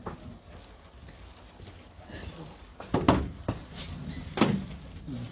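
Several sharp knocks and footfalls, loudest just before three seconds in and again just after five, as someone comes through a wire-mesh garden gate and steps down concrete steps.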